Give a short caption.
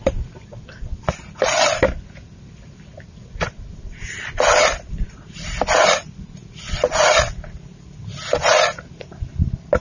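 A large knife chopping through crisp lettuce onto a wooden cutting board.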